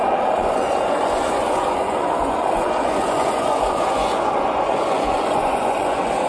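Electric motors and gear drivetrains of 1/10-scale RC crawler trucks whirring steadily under load as they crawl through sticky mud.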